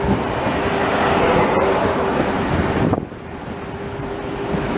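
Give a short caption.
CFL Series 2200 double-deck electric trains on the move: the traction motors' whine rises in pitch as the first unit accelerates past, over rolling wheel-on-rail noise.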